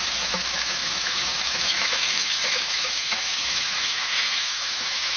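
Chicken cutlets searing in hot olive oil in a stainless steel sauté pan: a steady, even sizzle. A few light clicks of metal tongs on the pan as the pieces are moved.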